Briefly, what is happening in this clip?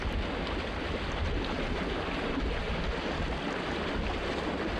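Wind buffeting the microphone over small sea waves washing against the boulders of a rocky seawall.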